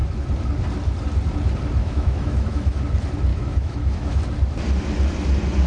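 Steady low rumble and hum of a boat's engine running, with wind buffeting the microphone.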